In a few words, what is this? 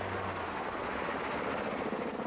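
helicopter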